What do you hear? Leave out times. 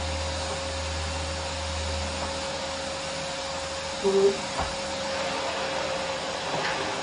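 Red canister vacuum cleaner running steadily with a constant whine as its floor nozzle is pushed over a wooden floor. A few sharp knocks cut through it.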